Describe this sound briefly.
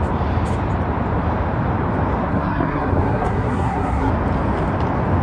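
Steady rushing noise with a low, uneven rumble underneath, with no clear single event.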